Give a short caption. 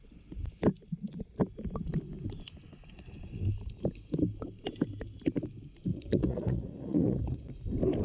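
Underwater sound from a submerged camera: irregular low rumbling of water moving around the housing, with many sharp clicks and crackles.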